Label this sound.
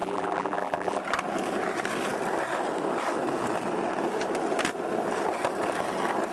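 skateboard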